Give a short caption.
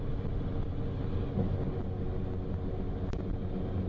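Coach engine and drivetrain heard from inside the bus's cabin while it is under way, a steady running note.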